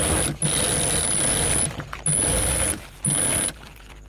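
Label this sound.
sewing machine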